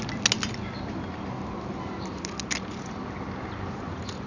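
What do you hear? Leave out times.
Kitchen scissors snipping through the shell and legs of raw tiger shrimp.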